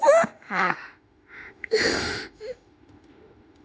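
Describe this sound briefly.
A person's helpless laughing fit: high-pitched, wavering, wail-like laughter.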